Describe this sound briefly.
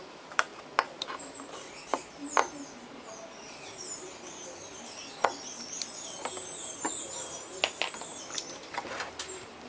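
Small birds chirping repeatedly in the background, with scattered sharp clicks and taps as a circuit board is handled and soldered on the bench.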